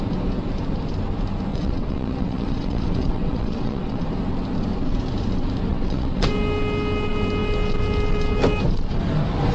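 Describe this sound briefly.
Steady road and engine noise heard inside a moving car.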